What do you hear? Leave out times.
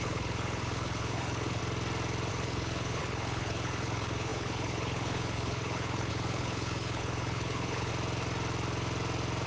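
Royal Enfield Bullet 350 single-cylinder engine idling steadily and loud while its carburettor's mixture screw is turned to tune the idle.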